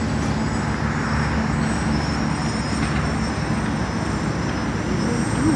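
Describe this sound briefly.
Small FPV quadcopter's brushless motors and propellers buzzing steadily in flight overhead, with a low hum.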